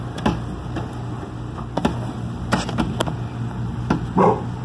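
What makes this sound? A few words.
clicks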